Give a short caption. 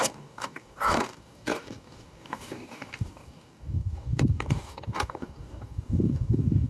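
Wire-mesh cage trap wrapped in a plastic feed sack being picked up and handled: scattered sharp clicks and knocks of the wire and sack.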